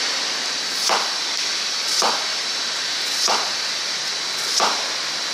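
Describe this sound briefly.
Knife cutting grilled pork neck on a cutting board.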